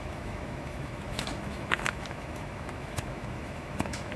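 Sheet of white paper being folded and creased by hand: a few brief, soft crackles and rustles over a faint steady background.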